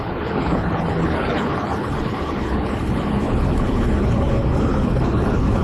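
All-wheel-drive Hyundai diesel car driving, a steady rumble of engine and road noise that grows a little louder.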